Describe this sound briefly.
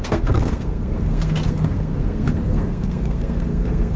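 Airbus A220-300 on its landing roll on a wet runway, heard from inside the cockpit: a loud, steady rumble of engines and wheels with a low hum.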